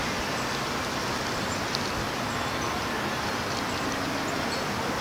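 Steady hiss of wind during a snowstorm, with a few faint, brief high sounds over it.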